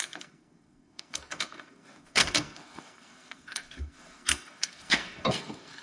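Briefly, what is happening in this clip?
Hand tools on a Dana 300 transfer case as a twin-stick shifter kit is fitted.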